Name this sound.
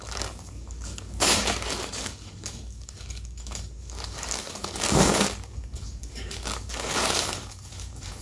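paper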